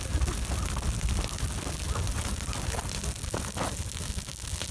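Dry grass and brush burning in the open, crackling with irregular sharp pops over a low steady rumble.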